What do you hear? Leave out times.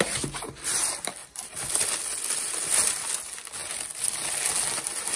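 White honeycomb kraft packing paper crinkling and rustling as it is pulled out of a cardboard box and unwrapped by hand.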